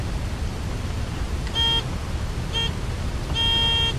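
Metal detector beeping three times as it sounds off on a buried target: a short beep about two seconds in, a briefer one a second later, and a longer one near the end.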